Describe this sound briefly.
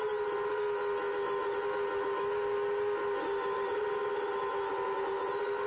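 FPV quadcopter drone's electric motors and propellers whining at a steady high pitch, as heard from the 360 camera mounted on the drone.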